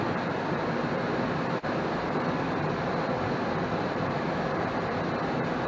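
Goodman 80% single-stage gas furnace running with its blower on: a steady, even rush of air and motor noise, cut off by a brief dropout just before two seconds in.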